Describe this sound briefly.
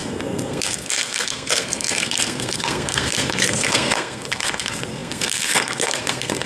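Foil wrapper of a Pokémon booster pack crinkling and tearing as it is opened by hand, in repeated spells of sharp crackling.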